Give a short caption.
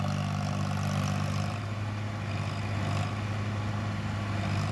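Tractor diesel engine running steadily under load as it pulls a reversible plough through the ground.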